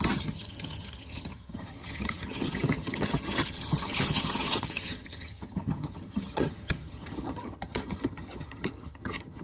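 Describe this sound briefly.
Packaging being unwrapped by hand: plastic shrink wrap torn and crinkled off a cardboard retail box.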